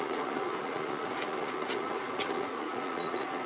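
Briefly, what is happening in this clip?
Flour and oil sizzling steadily in a nonstick pan as the roux is stirred and browned, with a couple of faint spatula ticks.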